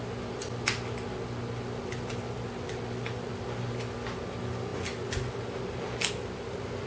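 Scattered small clicks from handling a Deutsch connector and its pins while wires are repinned into it, about ten over several seconds, the sharpest about five and a half seconds in, over a steady low hum.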